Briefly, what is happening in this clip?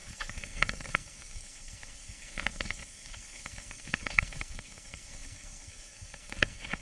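Mountain bike riding down a forest trail.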